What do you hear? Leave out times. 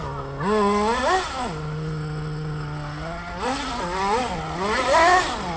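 Radio-controlled model buggy's small engine revving up and down over and over as it is driven.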